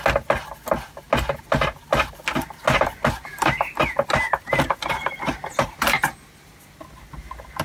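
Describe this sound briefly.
A screwdriver working screws into a droid's foot drive housing.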